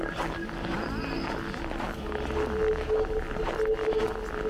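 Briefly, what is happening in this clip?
Footsteps on packed snow as someone walks along, with people's voices talking in the background.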